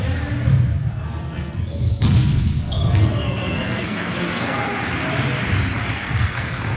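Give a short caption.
Volleyball serve and rally in a gymnasium: a string of sharp slaps of hands on the ball, ringing in the hall, over a steady din of players' shouts and spectators' voices.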